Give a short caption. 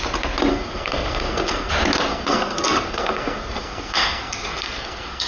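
Irregular clicks and light knocks of hard plastic scooter parts and a metal bolt being handled as the bolt is pushed through the handlebar joint of a plastic children's ride-on scooter.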